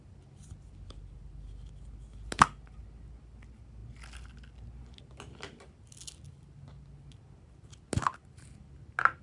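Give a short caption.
Hands handling slime add-ins in a glass bowl: scattered soft crinkling and tearing with several sharp plastic clicks.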